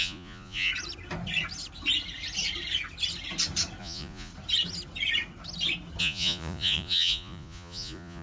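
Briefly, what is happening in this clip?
Budgerigars chirping.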